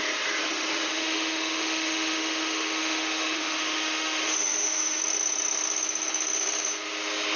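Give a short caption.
Electric hand mixer running steadily, its beaters whipping eggs with sugar in a glass bowl.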